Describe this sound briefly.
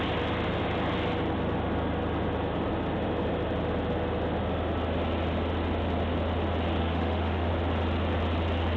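Liebherr 974 tracked excavator's diesel engine running steadily.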